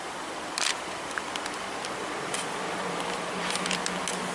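Railway platform ambience: a steady background hush with a sharp click about a second in and two lighter clicks near the end, and a faint low hum that comes in about halfway.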